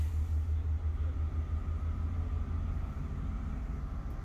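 Lower-deck cabin of a Volvo Ailsa double-decker bus on the move: a steady low diesel engine rumble with road noise. A short hiss comes right at the start, and a faint whine joins about a second in.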